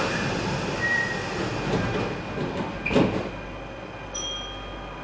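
Steady rumbling noise with a short, louder squeal that rises and falls about two and a half seconds in, and faint high steady tones near the end.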